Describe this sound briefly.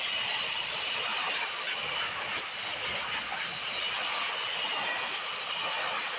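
Container freight train passing close by: a steady rumble and rattle of the flat wagons and their containers, with irregular wheel clacks.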